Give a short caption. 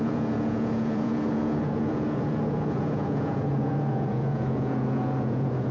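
Race car engine running hard, heard from inside the stripped, roll-caged cabin.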